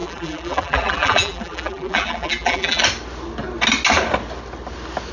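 Irregular metal clicks and clatters of a utensil working at the top of a tin can of sweet corn. Short sharp sounds come in small clusters, the loudest a pair about three and a half seconds in.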